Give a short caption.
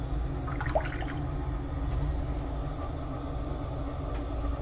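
Steady low rumble and hum, unchanging throughout.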